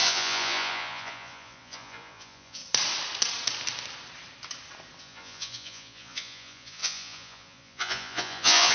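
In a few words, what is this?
impact wrench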